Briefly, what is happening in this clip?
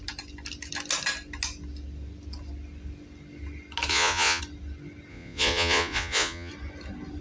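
Hard plastic toy casing handled: irregular clicks and taps with several longer scrapes as a blade tip works at the battery-cover screw of a small plastic toy washing machine and the cover is pried off.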